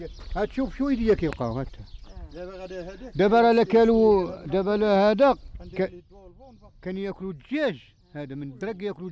Laâssilat, Maroc - Habitants parlent du fléau des cochenilles
Des habitants du hameau parlent de l'arrivée du fléau des cochenilles. Les animaux les mangent et deviennent rouge.
Son pris par Kaïs et Mina.
Nnass mn lhameau kay char7o 3ala lmossiba dial 7achara. Al7ayawan kay yakolhom o kay weli 7mar.